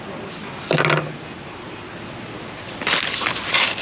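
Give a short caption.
Heavy plastic MRE meal bag being crinkled and torn open by hand.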